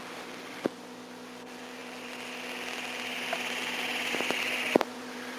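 Steady electrical mains hum with hiss, slowly growing louder, with two sharp clicks, one about half a second in and one near the end.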